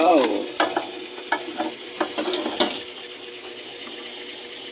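Freshly roasted lechon belly crackling: a few scattered clicks and pops over a steady hum, after a short exclamation right at the start.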